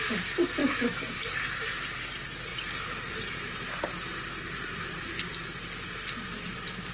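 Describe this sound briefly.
Kitchen faucet spraying a steady stream of water into a sink, with a few brief louder sounds on top.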